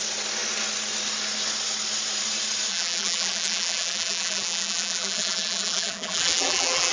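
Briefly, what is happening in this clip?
Handheld plasma cutter torch hissing steadily as it cuts steel plate by hand, finishing a cut that the CNC left incomplete.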